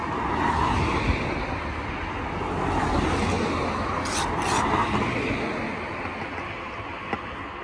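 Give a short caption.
Cars passing on the road, each swelling and fading, several times over.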